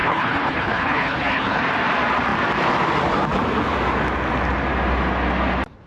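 Loud, steady rushing noise with a low rumble underneath, cutting off abruptly about five and a half seconds in.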